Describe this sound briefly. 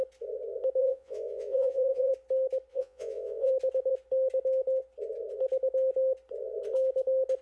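Morse code (CW) received on an Icom IC-746PRO HF transceiver in the 80-metre band. One steady mid-pitched beat tone is keyed on and off in dots and dashes, with faint static crackles behind it.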